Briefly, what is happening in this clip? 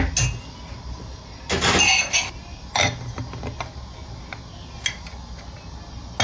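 Porcelain plate and ceramic bowl knocking and clinking together as the plate is set upside down over the bowl to turn it out.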